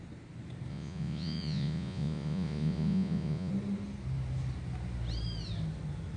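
Low engine hum of a passing vehicle, swelling to its loudest about two and a half seconds in and then fading, with two short high arching calls about four seconds apart, once near the start and once near the end.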